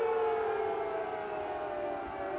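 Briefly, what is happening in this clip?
Air-raid siren sounding the rising-and-falling warning wail.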